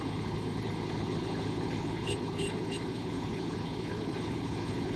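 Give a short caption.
JCB 3DX backhoe loader's diesel engine running steadily while the backhoe arm digs and swings buckets of wet mud.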